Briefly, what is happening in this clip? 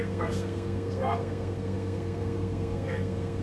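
A man talking over a steady machine hum, with a low drone and a higher steady tone underneath his voice.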